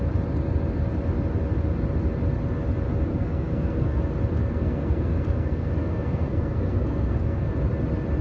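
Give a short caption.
Airbus A320 engines and the air rushing past the fuselage, heard inside the cabin during the climb after takeoff: a steady low rumble with a few faint steady tones over it.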